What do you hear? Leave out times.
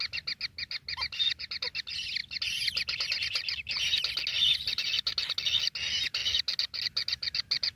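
Kingfisher nestlings begging as they are fed in their burrow nest.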